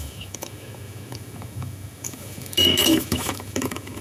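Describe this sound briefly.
Small clicks, taps and paper rustling from handling a circuit board and its through-hole transistors on a paper-covered workbench during soldering, over a low steady hum.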